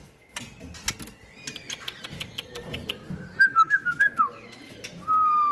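White-rumped shama singing in its cage: a quick run of loud, clear whistled notes about halfway through, then one long, nearly steady whistle near the end, with sharp ticking clicks scattered throughout.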